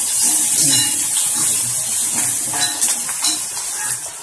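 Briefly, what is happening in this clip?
Sliced onions sizzling as they sauté in hot oil in a kadai, stirred and scraped with a slotted metal spatula that clicks against the pan now and then.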